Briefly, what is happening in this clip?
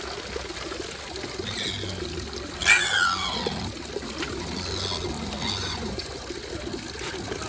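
Tap water running and splashing while a piglet is bathed.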